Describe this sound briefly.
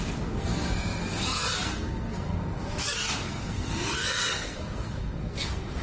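GEPRC CineLog35 FPV drone's motors whining, the pitch rising and falling again in repeated throttle bursts, several in a row.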